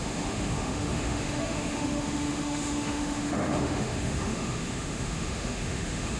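Haitian injection molding machine working with its six-axis robot: a steady machine hum, a held tone for a second or so, then a brief louder rushing sound about three seconds in.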